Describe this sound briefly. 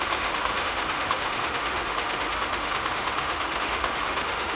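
Miniature model tractor running steadily with a fast, even mechanical chatter that keeps the same pace throughout.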